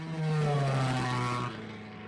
Derby, UK - british motorcycle grand prix 2006 ... motogp free practice 2 ...
british motorcycle grand prix 2006 ... motogp free practice 2 ... one point stereo to minidisk ... commentary ...
England, United Kingdom, 30 June 2006